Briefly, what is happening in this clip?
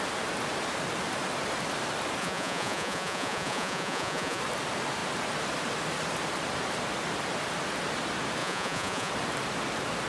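Heavy rain falling steadily: an even hiss with faint ticks of individual drops.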